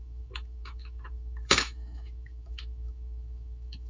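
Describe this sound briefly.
Light clicks and taps of small tools against a smartphone's internals as a plastic pry pick works the Pixel Fold's small subboard loose.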